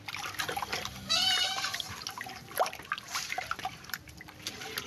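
A hand stirs melted red palm oil into ngu water in a clay pot, with soft wet sloshing as the two work into a thick ncha sauce. An animal calls briefly about one and a half seconds in, and a sharp knock sounds about two and a half seconds in.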